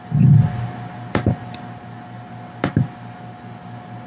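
Two sharp trackpad clicks about a second and a half apart, each a quick press-and-release pair. A brief low sound comes about half a second in.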